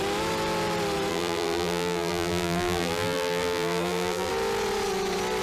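Small FPV racing quadcopter's electric motors and propellers whining, picked up close by its onboard camera. Several close tones shift in pitch together as the motor speeds change, dipping about two and a half seconds in and climbing again.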